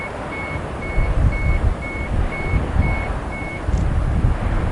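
A vehicle reversing alarm beeping at one steady high pitch, about two beeps a second, eight times before it stops near the end. Under it there is an uneven low rumble, loudest about a second in.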